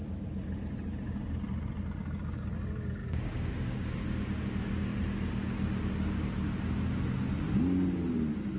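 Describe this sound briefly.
Lamborghini Huracán V10 engines idling with a steady low rumble.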